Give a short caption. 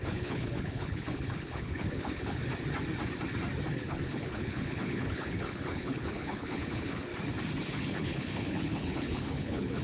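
Steam-hauled passenger train heard from an open coach window as it pulls out and rolls through a station: the steady clatter of wheels over rail joints and points.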